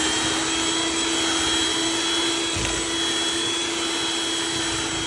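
Electric hand mixer running at a steady pitch, its beaters working an egg into creamed butter and sugar.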